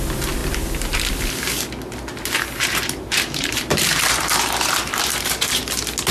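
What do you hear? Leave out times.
Plastic zip-top bag crinkling faintly as hands rub and knead marinated chicken pieces through it, with a few louder crackles scattered through.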